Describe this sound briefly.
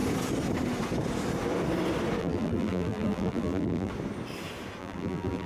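Electric commuter train passing close by.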